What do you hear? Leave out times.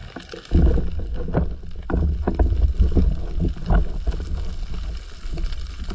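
Seawater sloshing and gurgling around an underwater camera housing at the surface, a low rumble with scattered sharp knocks and clicks as the speargun shaft, line and speared fish are handled.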